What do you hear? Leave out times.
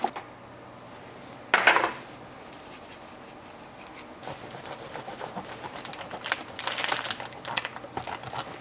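Cream sauce and spaghetti simmering in a frying pan while being stirred with chopsticks.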